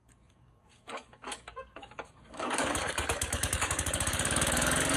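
Briggs & Stratton 5 hp single-cylinder lawnmower engine, its plastic carburetor freshly cleaned, being pull-started: a few knocks, then the engine catches about two and a half seconds in and runs steadily with an even, rapid beat.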